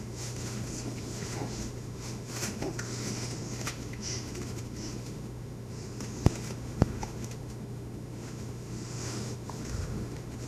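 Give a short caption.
Small animal munching banana.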